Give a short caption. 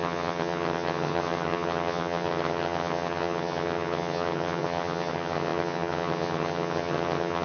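Engine and propeller of a single-engine light airplane droning steadily, heard from inside the cabin.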